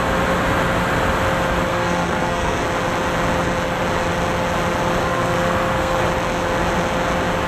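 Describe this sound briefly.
Electric motor and propeller noise of an FPV model aircraft, picked up by its onboard camera: a steady whine held at one pitch over a constant rush of wind noise.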